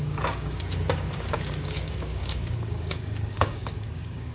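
Light clicks and taps of hands handling an Acer Aspire E1-471 laptop, with a sharper click about three and a half seconds in as the lid is shut. A steady low hum runs underneath.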